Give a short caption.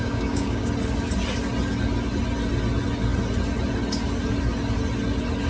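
A steady mechanical hum and hiss.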